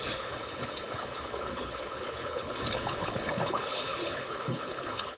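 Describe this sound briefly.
Scuba regulators heard underwater.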